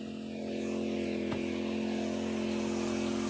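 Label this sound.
lawn mower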